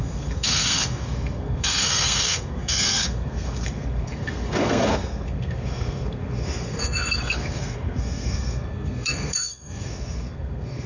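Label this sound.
aerosol spray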